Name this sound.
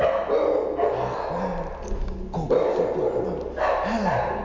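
dog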